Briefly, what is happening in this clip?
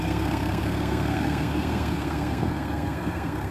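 Sonalika Tiger 55 4WD tractor's diesel engine running steadily under load while it pulls a rotary tiller through deep mud and water.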